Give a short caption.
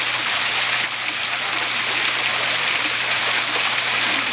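Small waterfall splashing steadily down over rock ledges, a continuous rushing hiss of falling water.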